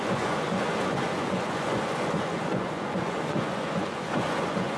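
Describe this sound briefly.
Heavy rain beating on a vehicle's roof and windshield, heard from inside the cab.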